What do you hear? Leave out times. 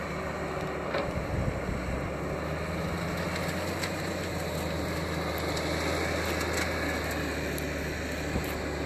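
Timberpro 840B forwarder's engine running steadily.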